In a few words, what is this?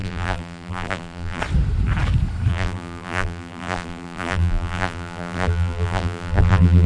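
footsteps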